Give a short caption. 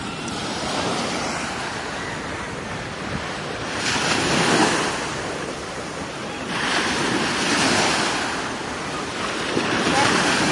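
Sea waves breaking on the shore.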